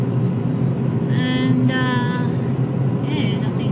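Steady road and engine noise of a car driving, heard from inside the cabin, with a low, even rumble.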